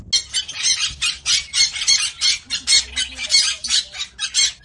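A parrot calling in a rapid run of short, harsh calls, about four a second, stopping near the end.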